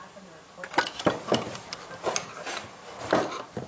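Metal parts of a GM TBI throttle body and hand tools clicking and knocking on a wooden workbench as the unit is taken apart. About six sharp clinks and knocks come at uneven intervals, the loudest about three seconds in.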